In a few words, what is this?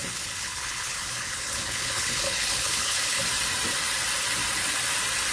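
frying pan sizzle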